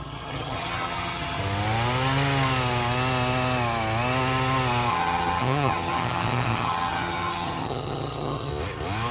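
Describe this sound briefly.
Two-stroke Stihl chainsaw sawing through firewood logs at full throttle, its pitch sagging and recovering as the chain works through the wood.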